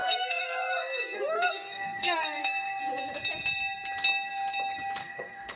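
Brass hand bell rung repeatedly by hand, with rapid clapper strikes and a ring that holds steady from about half a second in.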